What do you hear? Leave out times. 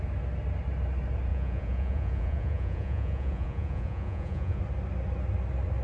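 Steady, heavy low rumble of an Airbus A319's engines and airflow heard inside the cabin.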